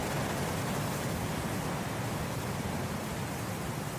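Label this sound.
rain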